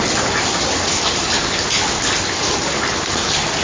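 Steady light drizzle falling, an even patter of rain with scattered individual drops and one sharper tick a little over three seconds in.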